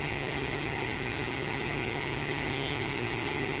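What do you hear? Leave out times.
Steady background hiss and hum with several constant tones, broken by a few faint, short high chirps now and then.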